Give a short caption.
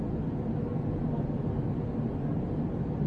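Steady jetliner cabin noise at cruise, heard from a window seat beside the wing-mounted turbofan engine: an even low rumble of engine and airflow with a faint steady hum.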